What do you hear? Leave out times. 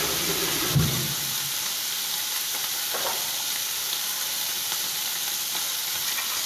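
Small shrimp sizzling steadily as they fry with sugar in a pan over a gas flame.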